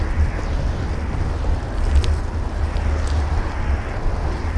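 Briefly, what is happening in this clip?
Steady low rumble of wind and road vibration on a bicycle-mounted camera riding along a cycle lane.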